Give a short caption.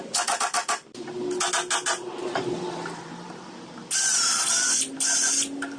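Ryobi cordless drill running in repeated short bursts as it drills and drives screws into wooden branch perches. The motor's whine wavers in pitch, and several bursts of rapid clicking come between the runs.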